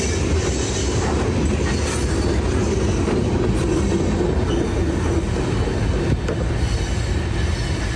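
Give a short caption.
Covered hopper cars of a freight train rolling past at close range: a steady heavy rumble of steel wheels on rail.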